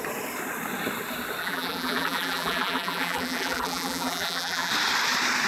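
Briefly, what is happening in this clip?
Floodwater pouring through a storm drain grate as debris is cleared from it.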